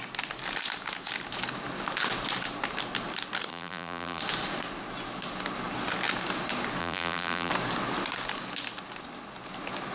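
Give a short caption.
A laminated plastic drink-powder packet being handled, crinkling and rustling, with repeated sharp snips of scissors cutting it open.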